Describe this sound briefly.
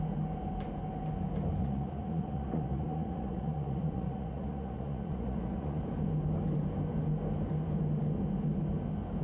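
ČD class 640 RegioPanter electric multiple unit running along the line: a steady rumble of wheels on rail under a thin motor whine that slowly rises in pitch as the train gains speed, with scattered clicks as the wheels pass over rail joints and points.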